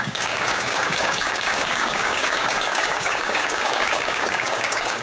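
An audience applauding, the clapping starting right after a rousing line and dying away near the end.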